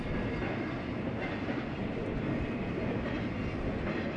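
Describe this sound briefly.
BNSF freight train cars rolling steadily past at speed: a continuous loud rumble with the clickety-clack of wheels over the rail and a faint high wheel whine.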